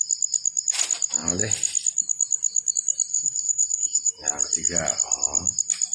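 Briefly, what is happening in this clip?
Insect chirping in a high, steady, fast-pulsing trill, with low voices murmuring briefly a few times.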